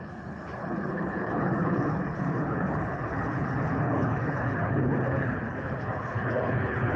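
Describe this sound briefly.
Jet engine roar from an Airbus A321's twin CFM56-5B turbofans as the airliner passes low overhead.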